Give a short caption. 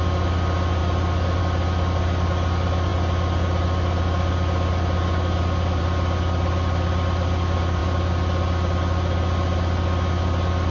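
Beko WTK104121W washing machine running its first intermediate spin on the eco 60°C programme: a steady, unchanging deep motor hum as the drum turns with wet, sudsy laundry.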